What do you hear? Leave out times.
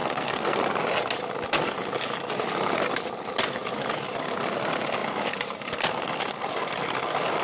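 Skateboard wheels rolling over pavement, with repeated sharp clacks of the board's tail popping and landing.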